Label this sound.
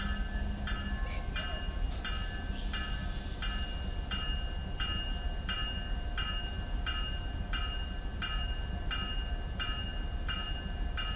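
railroad bell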